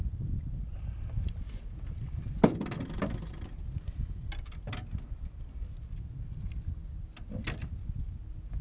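Wind rumbling on the microphone while a landed largemouth bass is handled in a landing net aboard an aluminium jon boat. About two and a half seconds in there is one sharp knock with a short ring, the loudest sound, followed by scattered clicks and rattles.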